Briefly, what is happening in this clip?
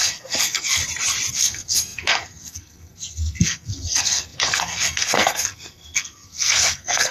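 Hands crushing and crumbling dried baking soda cylinders.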